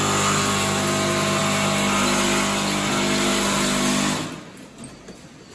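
Vibratory feeder of a snack packing line humming steadily, with corn sticks rattling through its stainless steel tray. About four seconds in, the sound drops off sharply to a faint background.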